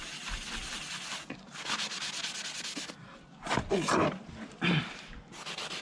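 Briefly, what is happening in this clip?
Scouring side of a kitchen sponge, wet with WD-40, scrubbed hard back and forth over a rusty motorcycle exhaust header pipe to lift rust and baked-on dirt.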